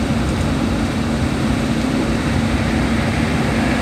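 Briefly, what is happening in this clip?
A vehicle driving along a road.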